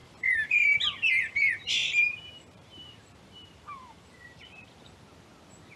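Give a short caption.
Eurasian blackbird singing.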